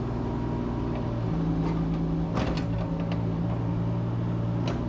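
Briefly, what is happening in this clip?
Mini excavator engine running steadily under hydraulic work.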